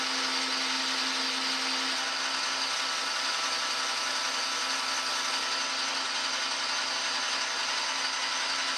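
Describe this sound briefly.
Metal lathe running and taking a turning cut along a metal bar.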